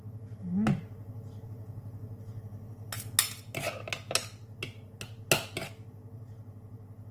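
A metal teaspoon and a plastic spoon clicking and scraping against a plastic mixing bowl as a liquid dressing is stirred, with a run of sharp clicks between about three and six seconds in.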